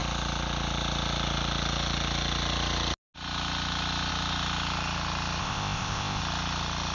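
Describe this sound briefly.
Husqvarna 545D walk-behind tiller's diesel engine running steadily under load, its rotary tines churning hard, compacted soil.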